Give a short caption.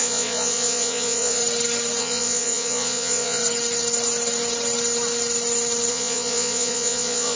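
Stone-cutting CNC router spindle running steadily as it cuts a groove in a granite slab under a water-coolant jet: an even high-pitched motor whine with a steady hiss over it.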